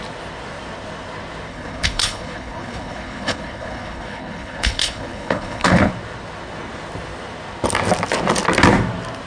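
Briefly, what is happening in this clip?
Sharp clicks and clacks from a self-adjusting wire stripper and wires being handled. They come in short groups.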